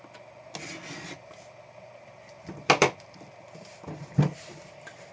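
A metal briefcase being handled on a tabletop: a short scrape about half a second in, then three sharp knocks as the case is turned over and set down flat, the loudest about two and a half seconds in.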